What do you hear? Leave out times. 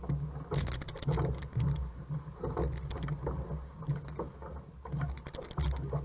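Outrigger canoe under paddle at sea.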